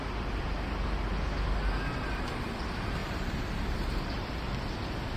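Steady outdoor city background noise with a low rumble of wind on the microphone, without distinct events.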